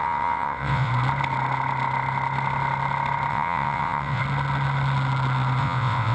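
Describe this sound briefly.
Motorcycle engine running as it rides through city traffic.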